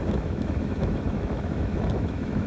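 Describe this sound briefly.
Motorcycle running at a steady cruising speed: a steady low engine hum mixed with wind rushing over the microphone.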